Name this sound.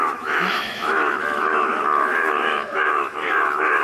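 frog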